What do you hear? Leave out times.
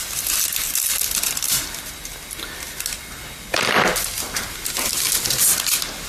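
Thin nail-art transfer foil crinkling as it is handled and a small piece is taken off.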